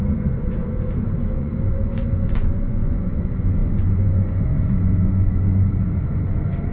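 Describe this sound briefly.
Stadler RABe 515 'Mutz' electric multiple unit running, heard from the driver's cab.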